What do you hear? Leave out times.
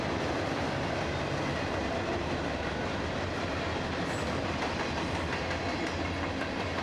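Freight train cars rolling past close by: a steady, loud noise of steel wheels running on the rails, with a few brief sharp sounds along the way.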